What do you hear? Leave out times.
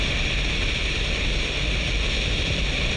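Steady wind rush buffeting a helmet-mounted GoPro at road speed, with the Kawasaki Versys 650's parallel-twin engine running faintly underneath.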